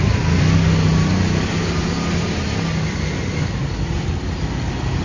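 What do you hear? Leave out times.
Road traffic.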